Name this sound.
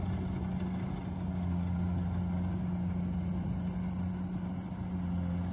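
combine harvester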